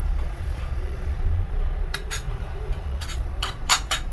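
A metal spoon clinks against the side of a stainless steel saucepan of boiling tea, stirring in jaggery to melt it. About six sharp clinks come in the second half, over a steady low rumble.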